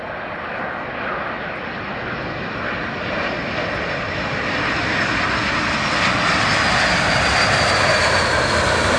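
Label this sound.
jet aircraft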